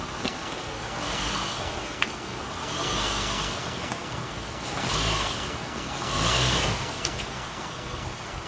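A 2012 Toyota Sienna minivan's four-cylinder engine running as the van is driven up onto car ramps, swelling louder three times as throttle is given to climb the ramps.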